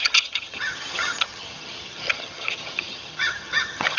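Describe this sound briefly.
Rustling and clicking of a handheld camera rubbing against clothing.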